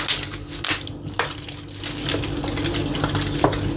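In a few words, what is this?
syrup dripping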